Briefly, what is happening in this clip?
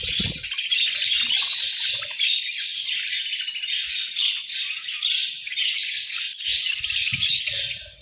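A flock of budgerigars chattering and chirping, a dense, continuous warble of many birds at once.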